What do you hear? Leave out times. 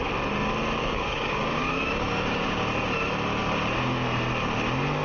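Sprint car's V8 engine heard from an onboard camera, revving up and easing off in repeated swells as the car laps a dirt oval.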